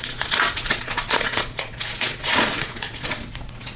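Trading card pack wrapper being torn open and crinkled by hand, in irregular crackles with the loudest crinkle about two and a half seconds in.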